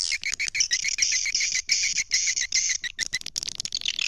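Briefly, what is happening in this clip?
Swiftlet caller sound: a loud, dense, unbroken chorus of high swiftlet twittering, of the kind played from tweeters to lure swiftlets into a bird house.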